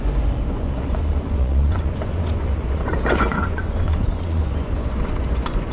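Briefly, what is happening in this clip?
Street noise heard from a moving bicycle: a steady rumble of wind on the microphone and rolling noise, with scattered small clicks and rattles.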